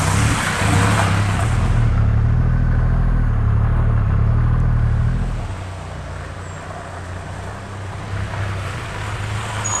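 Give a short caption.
Triumph Rocket 3 R's 2.5-litre three-cylinder engine running as the motorcycle rides slowly up the drive and across the gravel.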